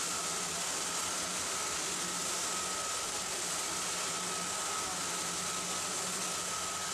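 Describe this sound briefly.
Tour boat running steadily under way: a constant engine drone mixed with the rush of water from its wake, with a thin steady high whine.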